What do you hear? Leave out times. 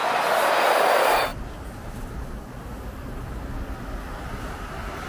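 City street traffic.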